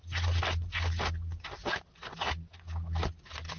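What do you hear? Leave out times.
Scrapbook-paper pages of a disc-bound journal being flipped one after another: a string of short paper rustles and flicks, over a faint hum.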